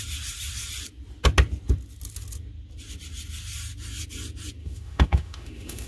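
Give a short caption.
Foam ink blending tool rubbed back and forth over embossed cardstock, laying ink on the raised surface: a dry, scratchy swishing in runs of quick strokes with short pauses between, and a few brief knocks.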